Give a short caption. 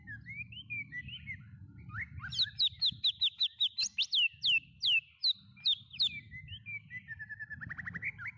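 Cucak ijo (green leafbird) singing: bursts of fast, loud whistled notes and chattering trills.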